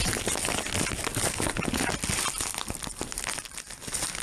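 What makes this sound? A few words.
envelope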